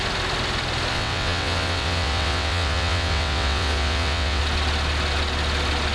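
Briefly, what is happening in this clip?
2012 Cadillac SRX's 3.6 V6 idling steadily while warming up after an overnight cold start.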